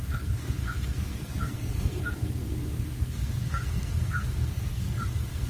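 A distant bird calling overhead: about seven faint, short calls a little over half a second apart, with a pause of a second and a half in the middle, over a low steady rumble of wind.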